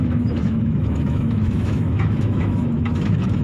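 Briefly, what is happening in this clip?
Hydraulic excavator's diesel engine running under digging load, heard from inside the operator's cab, its pitch dipping and rising as the hydraulics work the boom and bucket.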